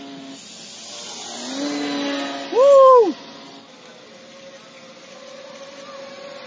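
Motor and propeller of a small radio-controlled glider whining in flight. A steady hum gives way to a rising whine that swells loudest about three seconds in, then drops sharply in pitch and fades. A faint steady whine follows.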